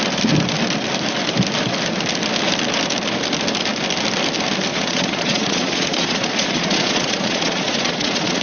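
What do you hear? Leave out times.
Heavy rain and hail pelting the car's roof and windscreen, heard from inside the car as a dense hiss dotted with sharp ticks of stones striking.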